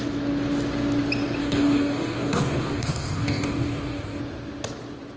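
Basketball bouncing and being caught on a hardwood gym floor: about six separate sharp smacks, over a steady low hum, with a couple of short high chirps. It all fades out near the end.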